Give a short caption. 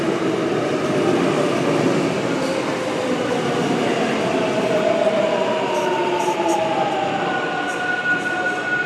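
Seoul Subway Line 7 electric train pulling into an elevated station: a steady rumble of wheels on track.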